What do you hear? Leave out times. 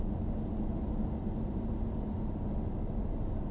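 Car driving, heard from inside the cabin: a steady low rumble of engine and road noise that holds even throughout.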